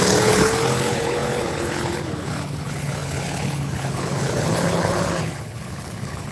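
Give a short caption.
V8 demolition derby car engines revving hard, their pitch rising and falling as the cars accelerate and back off.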